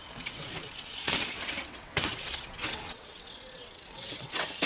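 BMX bike on a concrete ledge: the tyres scrape and hiss on the concrete, with a few sharp knocks as the wheels come down onto it, and the loudest impact near the end. The rear hub's freewheel ratchet clicks as the bike coasts.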